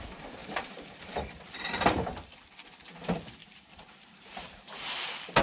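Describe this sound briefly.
Rusty corrugated tin roofing and old porch timbers creaking, scraping and knocking irregularly as a fallen-in porch roof is pushed and pried loose by hand, with a few quieter pauses.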